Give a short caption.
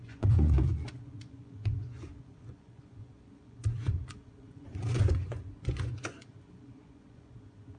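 A cardboard shipping box and its plastic wrapping being handled: an irregular series of rustles, scrapes and knocks.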